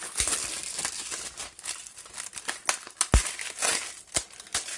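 Clear plastic shrink wrap crinkling and tearing as it is peeled off a Blu-ray case, in irregular crackles, with one sharp click a little over three seconds in.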